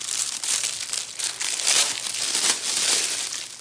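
Clear plastic film crinkling and crackling in irregular bursts as it is handled in the hands.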